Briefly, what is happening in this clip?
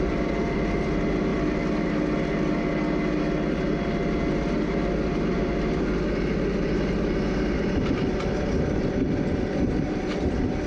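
John Deere 2038R compact tractor's three-cylinder diesel running steadily under load while pulling a chain drag harrow through pasture turf.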